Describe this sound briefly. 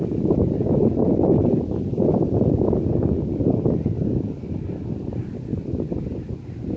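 Wind buffeting the microphone: a low, noisy roar that swells and fades in gusts.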